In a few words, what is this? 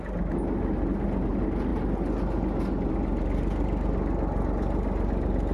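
tractor engine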